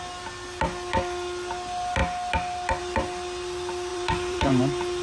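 Wooden mallet striking the handle of a carving chisel cutting into a wood sculpture: about nine sharp knocks at an uneven pace, often in pairs. A faint steady hum sits underneath, and a brief falling-pitched sound comes near the end.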